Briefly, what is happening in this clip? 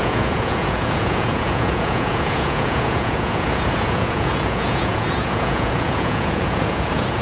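Diesel engines of parked decorated trucks idling together in a steady, dense rumble.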